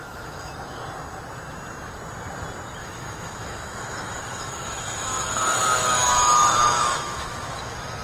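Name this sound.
RC airplane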